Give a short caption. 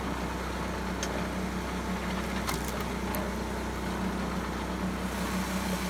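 Small engine running steadily as it drives a pitman-arm firewood splitter, with a few sharp cracks and knocks as rounds of wood are split.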